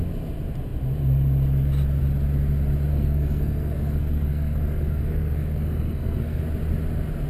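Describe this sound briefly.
A 2003 VW GTI's 1.8-litre turbocharged four-cylinder, heard from inside the cabin through a 3-inch Tsudo turboback exhaust.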